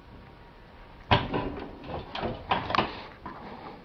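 Floor jack being let down under a car's rear lower control arm: about a second of near silence, then a sudden clunk followed by a few scattered knocks and scrapes.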